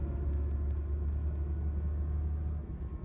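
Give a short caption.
The Cummins ISC diesel engine and Allison B400R automatic transmission of a 1998 New Flyer D40LF transit bus, heard from inside the cabin while the bus drives. There is a steady low drone, and over it a whine that rises in pitch and drops back several times.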